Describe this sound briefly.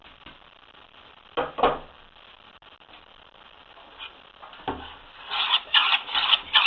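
Hand plane shaving the edge of a wooden board to round it into a bullnose.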